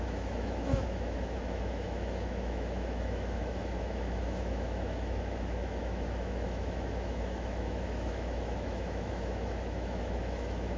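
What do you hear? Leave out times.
Steady buzzing of many flies over a low background rumble.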